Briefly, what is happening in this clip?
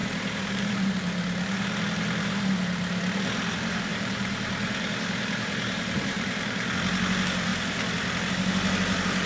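A motor running with a steady droning hum that wavers slightly in pitch.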